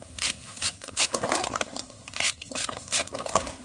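Kernels being cut off a cob of sweet corn with a knife in quick, uneven strokes, each giving a crisp tearing crunch, with the cut kernels dropping onto a metal plate.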